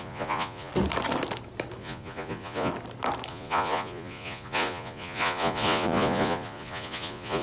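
Packaging of a home pregnancy test being fumbled open by hand: irregular crinkling and crackling of cardboard and wrapper, with sharper snaps about three and four and a half seconds in.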